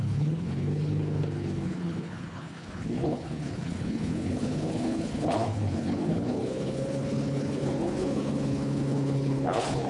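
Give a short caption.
Honda Civic car engines revving and accelerating, the pitch rising and falling again and again.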